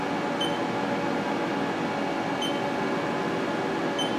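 Steady hum of a powered-up Haas TM-2 CNC vertical mill, with three short high beeps spaced a second and a half to two seconds apart.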